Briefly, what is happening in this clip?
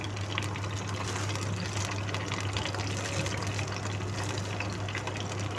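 Hot cooking oil sizzling steadily in a pan, with fine crackles, as cumin seeds and ginger-garlic paste fry in it.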